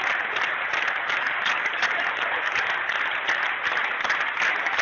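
Large crowd applauding: dense, steady clapping.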